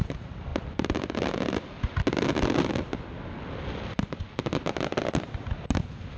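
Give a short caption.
Fireworks grand finale.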